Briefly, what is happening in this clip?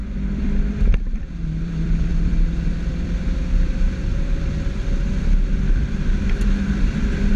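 Mini Cooper S R58's turbocharged four-cylinder engine at hard throttle, heard from inside the cabin. The revs climb in long steady runs, broken by several sharp drops as it changes gear.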